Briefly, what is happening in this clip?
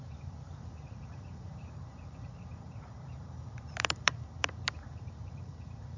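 Outdoor ambience.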